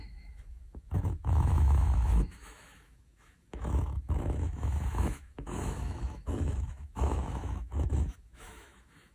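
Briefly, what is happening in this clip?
White pencil scratching across a stretched canvas in quick sketching strokes.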